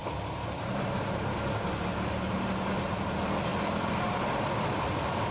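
City route bus under way, heard from inside the cabin: the diesel engine and drivetrain running with a steady drone and road noise.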